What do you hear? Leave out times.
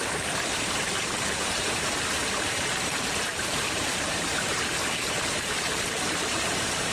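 Water jets pouring from stone dragon-head spouts and splashing steadily into a pond, a continuous even splashing.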